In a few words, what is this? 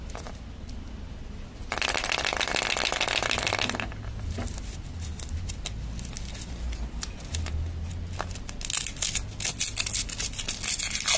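foil wrapper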